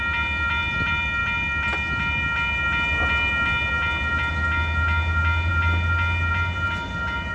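Railroad crossing warning bells dinging in a rapid, even rhythm while the crossing gates are lowering, over a low rumble that swells in the middle.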